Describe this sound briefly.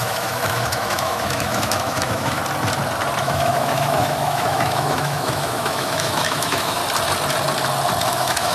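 Lionel Santa Fe F3 diesel model train running on three-rail O-gauge track.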